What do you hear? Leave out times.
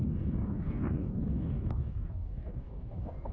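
Wind buffeting the microphone on a small outrigger fishing boat at sea, with water sloshing against the hull.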